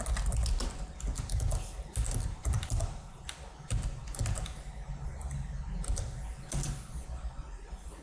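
Typing on a computer keyboard: a quick run of keystrokes for about three seconds, then a couple of single clicks, the sharpest about six and a half seconds in.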